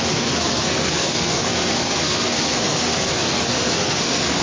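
Steady, even hiss-like background noise with no distinct events.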